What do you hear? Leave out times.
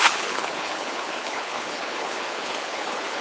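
Footsteps crunching on a dirt and gravel path.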